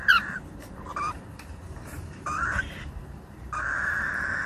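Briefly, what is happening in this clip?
Cockatiels calling.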